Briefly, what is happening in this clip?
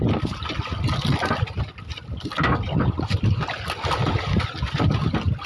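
Sea water splashing and lapping against a small bamboo-outrigger fishing boat on choppy water.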